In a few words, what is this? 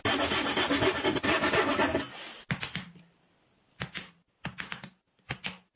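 hand plane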